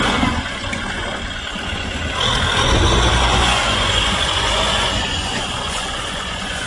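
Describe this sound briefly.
Kubota M6040 SU tractor's diesel engine running under plowing load.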